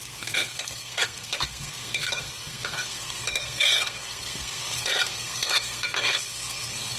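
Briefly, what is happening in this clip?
Grated garlic sizzling in hot vegetable oil in a pot.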